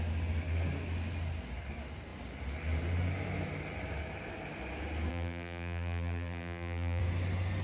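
A low, steady engine rumble that swells and eases every second or two.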